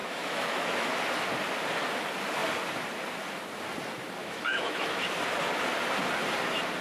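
Open-sea waves washing, with wind, in a steady rushing noise that swells about half a second in. A brief sharp sound stands out about four and a half seconds in.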